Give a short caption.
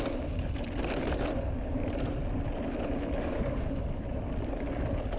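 Riding noise: wind rushing over the microphone, with a steady low drone underneath.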